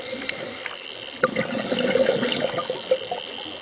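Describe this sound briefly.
Underwater sound of a scuba diver breathing.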